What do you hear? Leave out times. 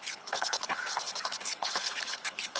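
Thick pancake batter being stirred in a stainless steel bowl as milk is worked into the flour, with quick irregular wet clicks and scrapes.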